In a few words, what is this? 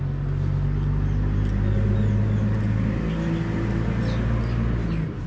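vehicle engine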